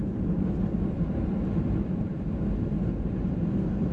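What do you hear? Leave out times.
Steady low rumble inside the cabin of a Boeing 737-700 rolling out on the runway just after landing. The engines and the wheels on the pavement come through the fuselage.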